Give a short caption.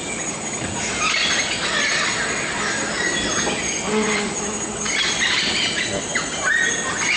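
Several birds calling and chirping in a tropical forest canopy.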